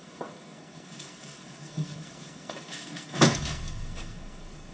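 Soft rustling and small clicks, then about three seconds in one loud thump with a low rumble that fades over a second, as a man settles his weight into a folding camp chair.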